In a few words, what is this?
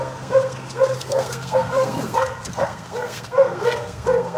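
puppy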